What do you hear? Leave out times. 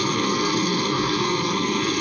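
Rice combine harvester running steadily as it works the muddy paddy, its engine and machinery making a constant, unchanging drone with one steady tone in it.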